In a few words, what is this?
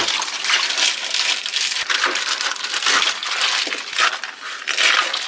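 plastic bag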